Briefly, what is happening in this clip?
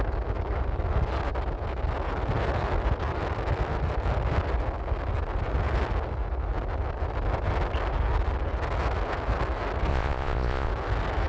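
Wind buffeting the microphone over a steady low rumble, with no clear rhythm or pitched tone.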